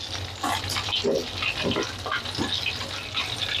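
Egg-battered milkfish (bandeng) sizzling and crackling in hot oil in a wok, with a few knocks and scrapes of a long metal spoon as the pieces are lifted out to drain.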